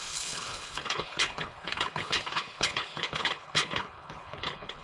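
Sizzling on a portable gas grill stops about a second in. It is followed by a string of sharp clicks and taps, about two or three a second, as the grill is handled.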